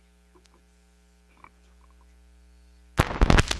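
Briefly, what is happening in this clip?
Steady low electrical hum over near silence, broken by loud, sudden short bursts.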